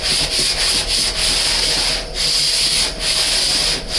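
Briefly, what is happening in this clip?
Repeated hand rubbing strokes over the wooden enclosure panel along the freshly routed slot.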